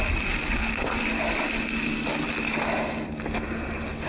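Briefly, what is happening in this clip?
Mountain bike rolling along a rough dirt trail: steady riding noise with a scattering of short clicks and knocks as the bike rattles over bumps.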